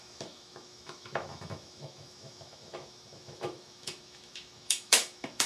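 Metal screwdriver tapping and scraping against the screw of a plastic outlet cover plate, a string of small clicks and knocks with a quick run of sharper clicks about five seconds in.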